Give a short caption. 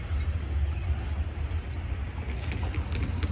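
Low, steady rumble of a loaded rock train's freight cars rolling away on the rails.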